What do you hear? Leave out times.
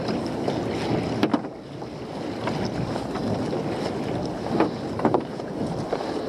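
Wind on the microphone and water lapping around a small metal dinghy while a lobster pot rope is hauled in hand over hand, with occasional knocks and taps on the hull.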